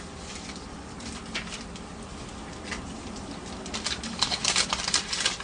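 Chocolate bar wrapper and foil being unwrapped by hand, crinkling. Only a few faint rustles at first, then busy crinkling from about three and a half seconds in as the foil is opened.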